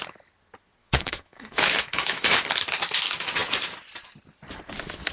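Plastic bag of Living World Fresh 'n Comfy paper bedding crinkling and rustling as it is handled. A thump about a second in starts it, and it tails off into a few faint crackles near the end.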